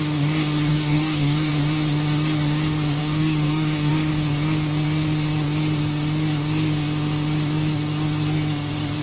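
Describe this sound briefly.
Small engine of a CY50 walk-behind power tiller running with a high buzz as its rotary tines ridge the soil.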